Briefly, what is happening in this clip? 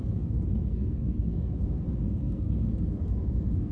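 Steady low rumble of jet engines and rushing air heard inside an airliner cabin on final approach, with a few faint clicks over it.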